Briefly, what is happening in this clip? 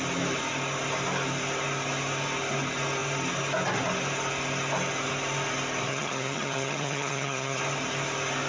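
A steady mechanical hum with several constant low tones, broken by a few short light knocks here and there.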